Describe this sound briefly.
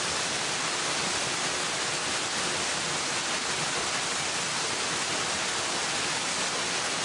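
Steady, even rush of a waterfall: water pouring onto rock and into a pool, with no changes.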